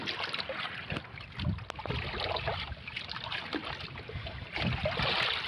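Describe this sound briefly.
Water splashing and dripping against a small boat as a fishing longline is hauled in by hand.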